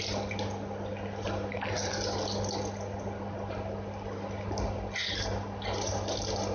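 Lime squeezed by hand over a stainless steel bowl: juice trickling and dripping into the bowl, with short wet squelches from the fruit.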